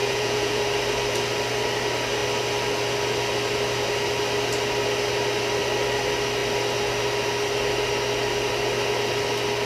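Cooling fans of a Creality CR-10S 3D printer running with a steady whir and hum, several constant tones in it.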